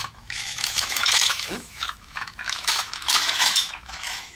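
Plastic Imaginext Walking Croc toy pushed across a tile floor, its mechanism clicking and rattling in bursts of about a second each.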